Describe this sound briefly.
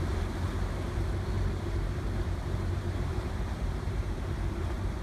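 A Sydney First Fleet-class ferry's diesel engines running steadily as it pulls away from the wharf, with its propeller wash churning the water: a steady low rumble.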